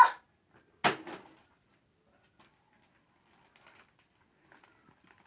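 A sealed plastic zip bag filled with water and an egg dropped onto a concrete floor, landing with one sharp slap about a second in; the water cushions the egg, which comes out with only a small crack. Faint crinkling of the plastic follows as the bag is picked up.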